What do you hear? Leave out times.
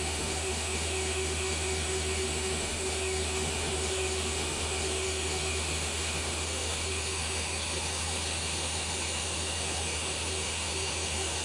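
Rupes LHR 15 random-orbital polisher running steadily, its foam pad working over car paint during paint-defect correction: an even motor whine that does not change.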